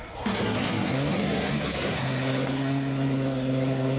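A rally car's engine cuts in suddenly about half a second in, rises in pitch for a moment, then runs at a steady idle.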